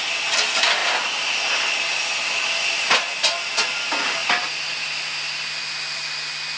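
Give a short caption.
R class 4-6-4 steam locomotive standing in steam, hissing steadily over a steady low hum.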